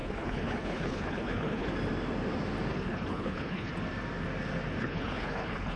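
Jet engines of taxiing airliners: a steady rushing noise that swells a little through the middle and eases toward the end.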